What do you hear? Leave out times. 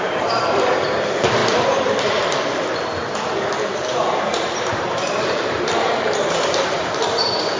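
Table tennis balls clicking off paddles and tables, irregular rally hits from several tables at once, over a steady murmur of voices in a large hall.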